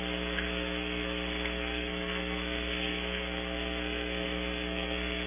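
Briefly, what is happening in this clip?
Steady electrical mains hum with a hiss over it from a wildlife nest camera's audio feed, unchanging throughout, with two faint brief ticks late on.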